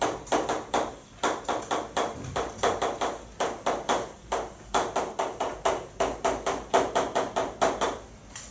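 Chalk tapping and scraping on a chalkboard as words are written: a quick run of sharp strokes, several a second, that stops near the end.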